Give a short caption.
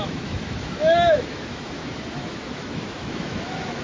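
Ocean surf breaking and washing over a rock jetty, a steady rushing wash.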